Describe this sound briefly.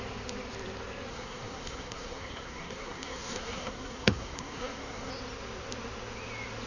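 Italian hybrid honey bees buzzing steadily around an opened hive.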